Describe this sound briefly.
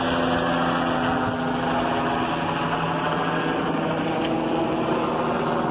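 Corcovado rack railway's red electric train running downhill on the rack track, its drive giving a loud, steady hum with several held tones over a running rattle.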